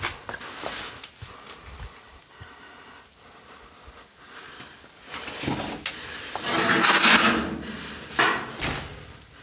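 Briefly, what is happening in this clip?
An old door being handled and pushed open, with scattered knocks and clicks.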